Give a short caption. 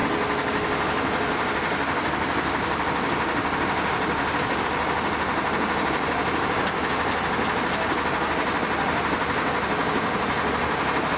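Fiat Littorina double-engined diesel railcar running along the line, heard from inside the cab as a loud, steady mix of engine and wheel noise.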